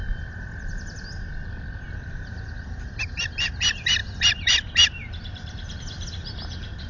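An osprey calling at the nest: a quick run of about eight high calls, around four a second, about halfway through, with fainter bird chirps in the background.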